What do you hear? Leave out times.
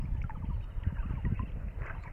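Water sloshing and lapping around a person wading chest-deep through floodwater, with many small splashes as his body and arms move through it.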